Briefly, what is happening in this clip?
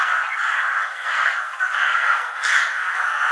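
A flock of crows cawing, many harsh calls overlapping into a continuous din.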